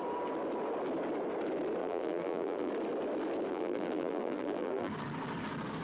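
Steam-hauled armored train running at speed: a loud, steady rush of steam and running gear. A thin steady tone fades out about half a second in, and the noise changes and drops a little about four and a half seconds in.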